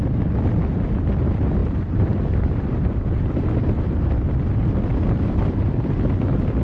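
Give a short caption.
Wind rushing over the microphone of a moving vehicle, over a steady low road and engine rumble.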